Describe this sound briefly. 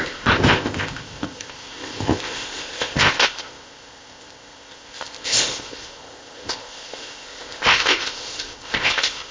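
Irregular knocks, scuffs and crunches of footsteps on a floor strewn with broken linoleum, glass and loose boards.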